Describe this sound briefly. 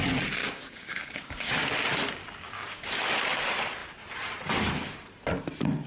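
A cardboard box being opened and a label printer unpacked: irregular rustling and scraping of cardboard flaps and crinkling plastic wrapping. Now and then there is a thunk as something is set down on the desk.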